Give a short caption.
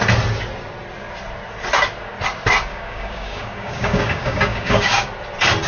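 Handling noises on a kitchen worktop.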